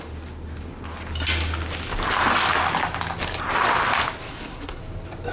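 Rustling and light clattering as hands handle fittings and packaging at the back of a dishwasher, in a few short bursts over a steady low hum.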